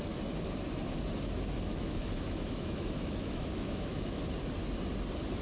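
Steady rushing of a shallow, rocky river, with a low rumble underneath.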